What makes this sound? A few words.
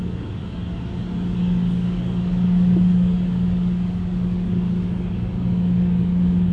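rumble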